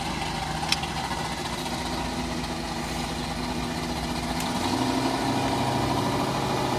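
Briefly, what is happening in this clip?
Vehicle engines idling steadily.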